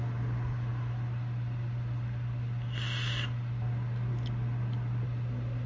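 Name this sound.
breath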